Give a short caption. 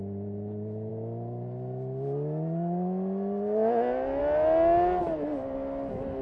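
Honda CBR600RR's 599 cc inline-four through a Yoshimura RS5 exhaust, running at low steady revs.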